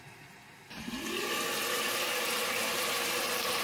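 After a faint first second, onions, tomatoes and garlic in oil start sizzling and bubbling in an uncovered pot on a low flame, a steady rushing hiss that sets in suddenly about a second in. The onions have stewed soft in the tomatoes' own juice.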